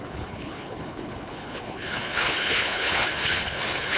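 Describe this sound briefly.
Cordless drill boring a hole in the boat's structure.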